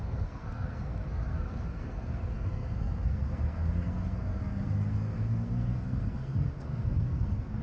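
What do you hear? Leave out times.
Steady low engine rumble.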